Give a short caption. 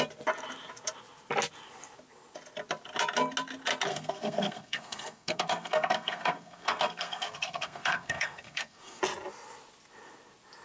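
A Synology DS1621xs+ NAS's metal case being put back together: irregular clicks, taps and rattles of the chassis panels as they are handled and fitted. A screwdriver turns and seats the screws in the back panel, with small metallic ticks.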